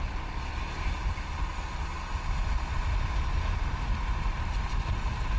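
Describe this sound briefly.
Motorcycle engine running as it is ridden along, with a steady low rumble throughout.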